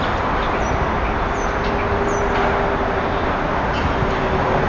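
Steady hum of road traffic, with a few short, high, falling chirps in the first couple of seconds.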